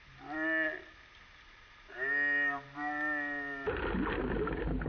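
Three drawn-out, low voice-like notes, each under a second long. About four seconds in, a sudden cut brings a dense jumble of clicks and rattles.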